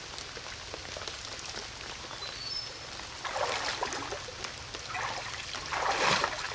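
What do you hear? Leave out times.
Hands splashing and sloshing in shallow stream water.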